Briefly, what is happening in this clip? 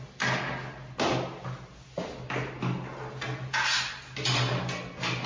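Sharp knocks and clicks, about half a dozen, with scraping between them, as glazing clips are pushed and tapped into the frame of a glass bathroom door to hold the glass. A steady low hum runs underneath.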